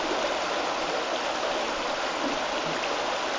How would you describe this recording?
Rapids streams under the train bridge over Husån. Distant voices from the soundwalk participants discussing herbs and picking wild strawberries. Recording made during soundwalk at World Listening Day, 18th july 2010.